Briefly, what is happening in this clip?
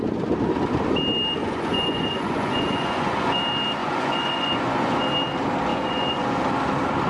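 Claas Lexion combine harvester running steadily, engine and threshing machinery together.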